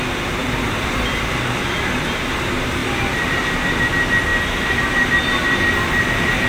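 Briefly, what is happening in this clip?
LRT Line 1 fourth-generation train at the platform.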